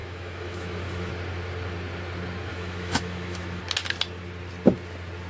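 Handling noise from a deck of oracle cards and its cardboard box: a click, a few light ticks and a soft knock as the deck is lifted out and set on edge on the table, over a steady background hum.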